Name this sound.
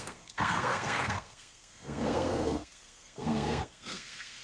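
gorilla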